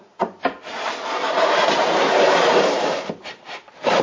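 A wooden cabinet panel being fitted by hand: a few knocks of wood on wood, then a long scraping rub as the panel slides along its joint into place, and two more knocks near the end.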